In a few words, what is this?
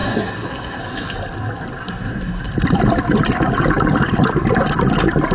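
diver breathing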